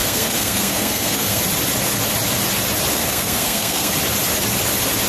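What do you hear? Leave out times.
Steady rush of a waterfall pouring into a pool.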